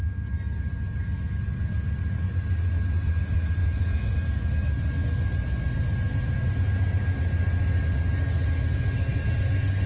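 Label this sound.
passenger train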